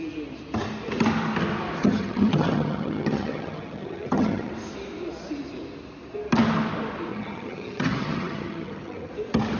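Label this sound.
cornhole bags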